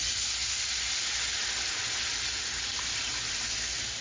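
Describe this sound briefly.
Fat sizzling and crackling in a saucepan.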